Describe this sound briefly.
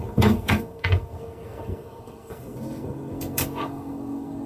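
Knocks and clicks of handling inside a small boat cabin.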